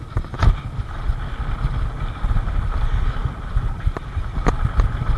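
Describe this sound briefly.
Wind rushing over the microphone of a helmet-mounted camera as a full-suspension mountain bike rolls fast down a dirt trail, with a steady low rumble from the tyres and frame. Short clicks and rattles from the bike over bumps come throughout.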